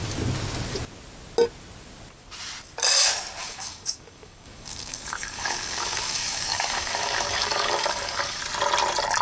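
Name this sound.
pouring water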